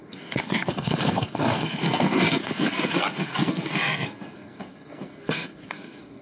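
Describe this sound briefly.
Crispy bacon being handled and broken up on a plate close to the microphone.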